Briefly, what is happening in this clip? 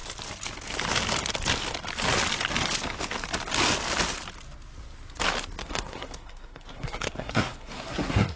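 Shopping being loaded into a car boot: plastic shopping bags rustling and packs and bottles knocking down onto the boot floor. Several sharp knocks stand out.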